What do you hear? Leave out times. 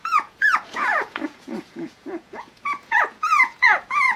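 Shiba Inu puppy yipping and whining in a quick run of short, high calls, each falling in pitch, while play-biting a hand.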